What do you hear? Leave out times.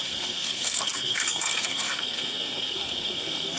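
Light metallic clicks and rattles of a tape measure being handled and its blade laid along a wooden board, in two short clusters.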